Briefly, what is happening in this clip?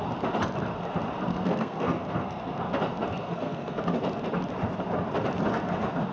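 Electric train running along the line, heard from inside the carriage: a steady rumble of wheels on rail with many small rattles and ticks.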